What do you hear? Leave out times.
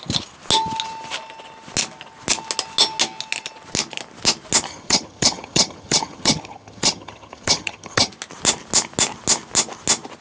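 Hammer blows on a handled hot-cut chisel driven into a glowing square steel bar on an anvil.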